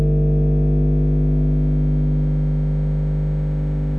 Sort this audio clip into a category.
Sound effects > Objects / House appliances